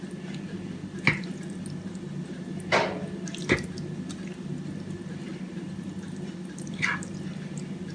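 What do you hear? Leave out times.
Occasional soft, wet clicks from hands packing a moist rice-and-meat stuffing into a tripe pouch, about seven spread out, over a steady low hum.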